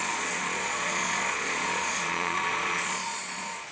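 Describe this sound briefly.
Bench grinder's wheel running with a steady motor hum as a small steel blade part is held against it.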